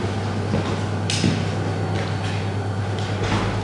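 A steady low hum of room tone, with a few faint footsteps and shuffles on the studio floor.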